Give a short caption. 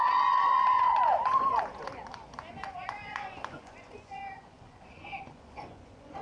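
Softball teammates chanting and cheering from the dugout, many high-pitched girls' voices overlapping.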